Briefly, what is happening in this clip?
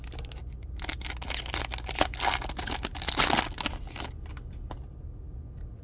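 Plastic wrappers of trading-card packs being torn open and crinkled, with cards shuffled and handled.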